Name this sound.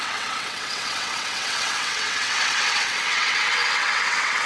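bus engine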